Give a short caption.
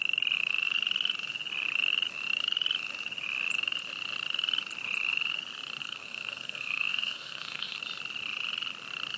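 A faint chorus of frogs.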